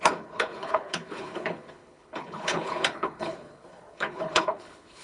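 Metal clanking and rattling with sharp clicks and a ringing clatter, in two spells: over the first two seconds and again from about two and a half to five seconds in, from the metal parts of a ride-on mower being worked on while its cutting deck is refitted.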